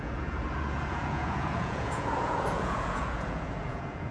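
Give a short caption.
A road vehicle passing by.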